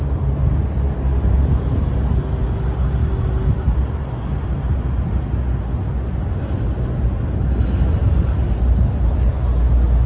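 Steady low rumble of background noise, strongest in the deepest range and uneven in level.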